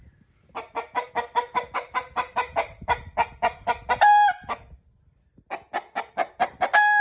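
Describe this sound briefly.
Rooster cackling in alarm.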